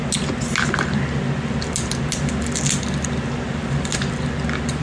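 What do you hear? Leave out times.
Cooked crab leg shells being cracked and pulled apart by hand: a scattering of short, sharp cracks and snaps over a steady low hum.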